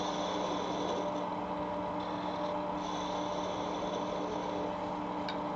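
Wood lathe running with a steady motor hum while a parting tool cuts into the spinning turned wood at the bird's nose, adding a thin high hiss that comes and goes. A faint click near the end.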